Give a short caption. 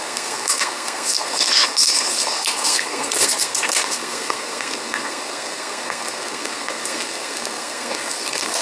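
Paper protective backing being picked and peeled off a clear acrylic stamping block with the fingers: irregular scratching, rustling and small clicks of nails and paper on the acrylic.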